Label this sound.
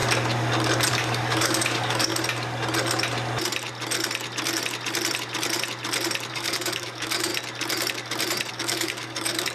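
shoe-repair machine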